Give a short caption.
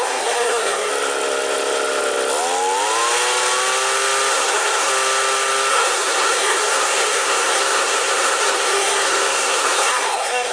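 Ryobi two-stroke leaf blower engine running on its repaired carburetor.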